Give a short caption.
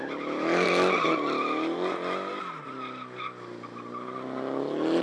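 SR20-engined Nissan Silvia S14 drift car sliding through a corner: the engine revs rise and fall again and again while the rear tyres squeal in two long, steady screeches.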